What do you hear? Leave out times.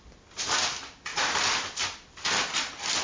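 A cat pouncing and scrabbling on a large sheet of paper, the paper crinkling and crackling in quick runs of sharp rustles.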